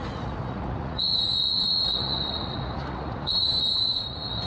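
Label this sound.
whistle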